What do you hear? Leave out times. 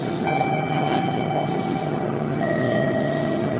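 Steady hum and hiss inside a JR Kyushu 305 series electric train car, with no sound of running. Two held tones sound over it.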